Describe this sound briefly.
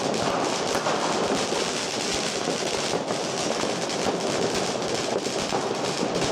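Fireworks, ground fountains and rockets, going off continuously: a dense, unbroken crackle of many overlapping pops and bangs.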